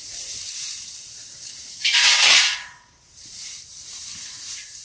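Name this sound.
hay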